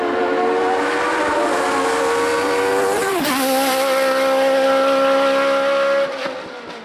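Sports-prototype race car's engine at high revs as it passes close and pulls away, with the pitch climbing. About two and a half seconds in, a gear change drops the pitch sharply, and it settles lower. It then holds steady until the sound falls away suddenly about five and a half seconds in.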